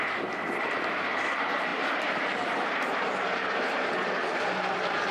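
Consolidated PBY-5A Catalina flying past overhead, its two Pratt & Whitney R-1830 Twin Wasp radial engines running steadily. The sound grows a little louder over the first couple of seconds, then holds.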